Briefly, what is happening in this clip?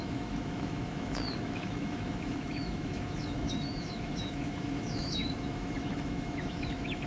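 Birds chirping sporadically, short high calls, some sweeping downward, over a steady low hum.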